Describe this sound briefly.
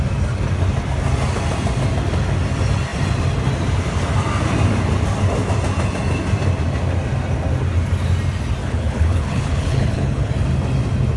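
CN double-stack intermodal freight train rolling past: the container well cars' wheels run on the rails in a steady, loud rumble.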